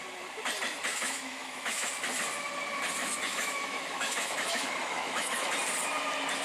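Electric multiple unit (EMU) local train passing close by: its wheels clack over rail joints in quick pairs, about two strikes a second, over a steady whine.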